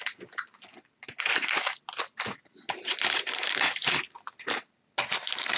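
Foil trading-card packs crinkling and rustling as they are handled and slid out of a card box's fitted tray, in three bursts about one, three and five seconds in, with a few light ticks before them.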